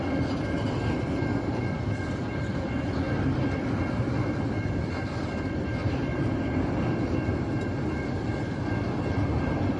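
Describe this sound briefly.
Freight train wagons rolling past: container flats and empty log wagons giving a steady rumble of steel wheels on rail, with a thin steady high tone over it.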